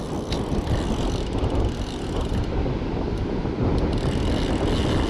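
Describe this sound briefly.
Strong wind buffeting the microphone, a loud rumbling roar, over surf washing onto the beach.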